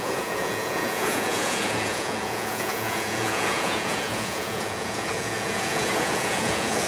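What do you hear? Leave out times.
Freight cars rolling past close by, a steady loud rumble and clatter of steel wheels on rail.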